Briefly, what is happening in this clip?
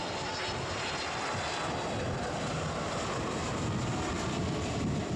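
Airbus A310 airliner on final approach passing close by, its jet engines running with a steady rush and a high whine that slides down in pitch as it goes past.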